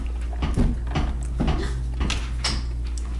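Scattered clicks and knocks with brief rustling, over a steady low hum.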